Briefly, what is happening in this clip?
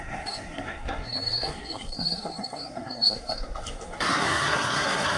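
A Caterpillar crawler bulldozer ripping compacted soil with its rear shanks: a heavy diesel, with the steel tracks clanking and squealing in short high notes.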